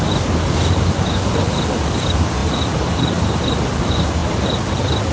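A cricket chirping at an even pace, about two short high chirps a second, over a low steady rumble.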